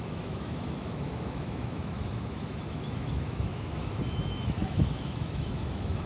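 Steady low outdoor rumble of wind and distant city traffic, with a few faint short high-pitched beeps about four seconds in.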